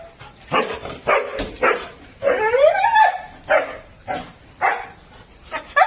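Pet dog barking over and over in short barks, with two longer rising-and-falling whining yelps, one about halfway through and one near the end.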